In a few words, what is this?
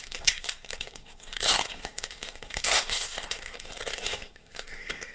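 foil wrapper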